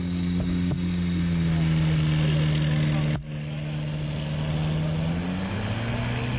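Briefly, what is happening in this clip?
Paramotor trike's engine and propeller running with a strong steady drone.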